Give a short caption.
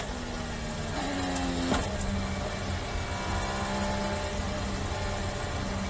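Onboard sound of an IndyCar's twin-turbo V6 engine with heavy wind and road rush, the engine note changing in steps as the car slows hard from high speed and shifts down.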